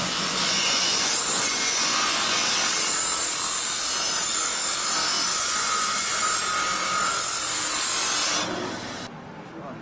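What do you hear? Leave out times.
A motor-driven grinding wheel grinding the steel billhook blade: a loud, continuous abrasive grind, broken by two brief cuts.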